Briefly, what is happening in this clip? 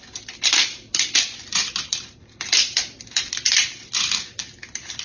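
Dry oven-ready lasagna noodles snapped into small pieces by hand: a run of sharp cracks coming in quick, irregular clusters.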